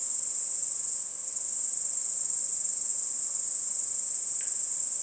WLD cicadas under a bridge, south Estonia
cicadas and an occasional fish sound under a bridge by the Ahja river